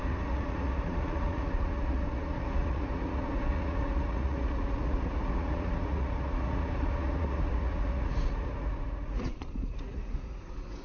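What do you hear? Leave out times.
Hardtail mountain bike riding, recorded on a handlebar GoPro in a foam wind case.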